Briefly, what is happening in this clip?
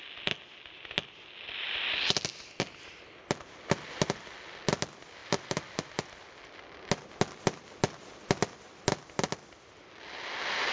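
Aerial fireworks bursting at close range: a rapid, irregular string of sharp bangs and crackles.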